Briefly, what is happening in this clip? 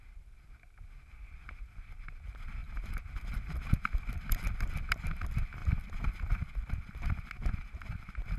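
A dog running through snow, heard from a GoPro Hero 3 strapped to its back: an uneven run of muffled thumps from its strides, with sharp knocks of the jostled camera.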